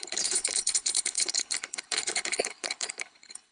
Sound effects > Other mechanisms, engines, machines
Woodshop Foley-065
rustle, strike